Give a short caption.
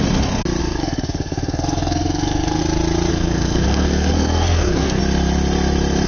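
Dirt bike engine running under load on a trail climb, revving up and down with the throttle, with steady wind hiss on the microphone.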